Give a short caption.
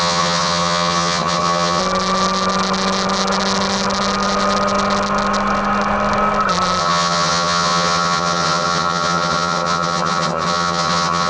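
Race car engine running hard, heard from inside the stripped, roll-caged cabin, with a whine that rises slowly and steadily in pitch as the car picks up speed along the straight.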